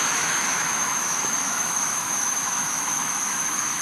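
Insects trilling steadily: one continuous high-pitched tone over a faint even hiss.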